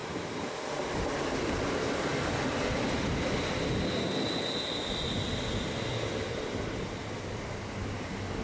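Class 350 Desiro electric multiple unit running past along the platform, its wheels on the rails rising to a loud rush about a second in. A brief high whine comes around the middle, and a low steady hum follows later as the carriages go by.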